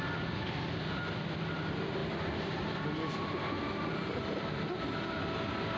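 Steady running rumble of the Argo Cheribon passenger train heard from inside the coach, wheels rolling on the rails as the train enters a station.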